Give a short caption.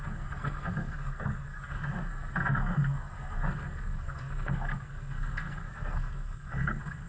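Small fishing boat on choppy water: a steady low rumble with irregular slaps and knocks of waves against the hull.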